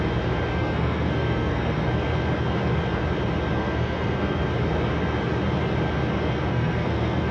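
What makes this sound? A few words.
machine noise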